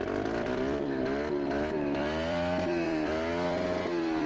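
Kawasaki KLX110 pit bike's small single-cylinder four-stroke engine running close by, revving up and easing off several times in a row.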